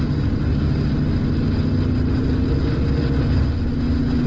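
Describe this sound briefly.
Ford Mustang GT's V8 exhaust running under way as the convertible cruises with the top down, its note stepping up and down a few times with throttle, over steady wind and road noise.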